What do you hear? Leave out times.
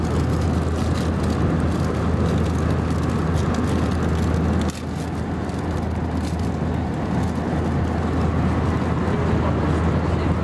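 Steady in-flight cabin noise of an Airbus A319 airliner, the engine and airflow noise heaviest in the low end.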